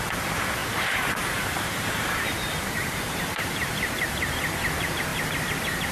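A songbird's rapid trill of short, falling chirps, about six a second, fading in and then stopping near the end. A few faint clicks come early, with one sharper click about halfway through.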